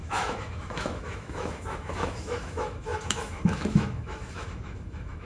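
A dog panting in quick, even breaths. Two short knocks sound about three and a half seconds in.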